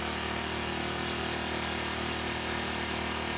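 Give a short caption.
Sportsman 800/1000-watt inverter generator's 40cc four-stroke engine running, loud and steady at a constant speed.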